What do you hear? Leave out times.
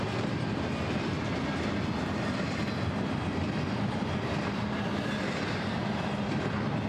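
Double-stack intermodal container train's well cars rolling past close by: a loud, steady noise of steel wheels running on the rails.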